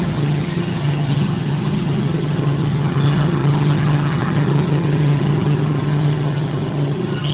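Steady low mechanical hum, with a short high chirp near the end.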